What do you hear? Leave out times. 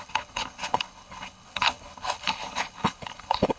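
Light handling noise: irregular small clicks, taps and rustles.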